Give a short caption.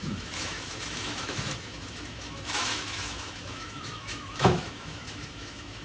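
Plastic wrapping and a cardboard box rustling as aluminum cylinder heads are unpacked and handled.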